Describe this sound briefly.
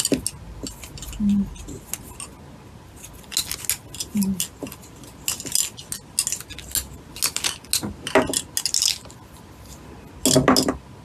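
Plastic tatting shuttles and fine thread being handled.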